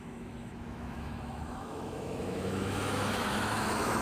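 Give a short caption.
A motor vehicle driving past on the road.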